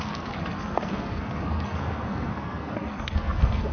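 Steady rush of flowing creek water, with a bird repeating a short high call about once a second.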